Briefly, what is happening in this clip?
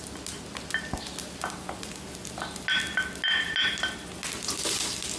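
Sliced shallots, garlic and turmeric sizzling in hot oil in a stainless steel wok.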